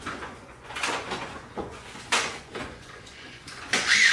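Plastic front-grille parts being handled by hand: a few short scraping and rattling sounds, the loudest near the end with a brief higher-pitched squeak.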